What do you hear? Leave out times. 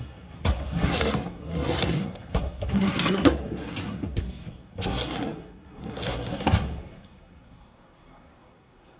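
Wooden drawers in the base of a built-in wardrobe are pulled out and pushed shut over and over, about nine short sliding rumbles in quick succession.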